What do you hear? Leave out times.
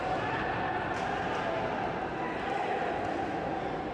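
Voices of spectators in a large echoing sports hall.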